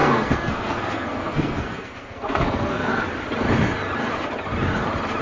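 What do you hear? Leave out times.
Bajaj Dominar 400's single-cylinder engine revving up and down over a rocky dirt trail.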